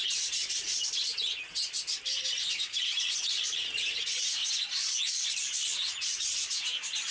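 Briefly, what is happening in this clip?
Budgerigars chattering and chirping, many quick overlapping chirps with no break.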